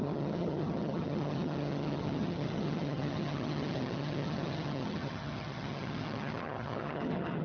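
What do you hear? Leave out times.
Thunderstorm.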